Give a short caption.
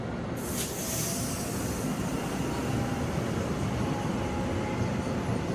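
Korail Line 1 electric commuter train passing close by, its steel wheels rolling along the rails with a steady rumble.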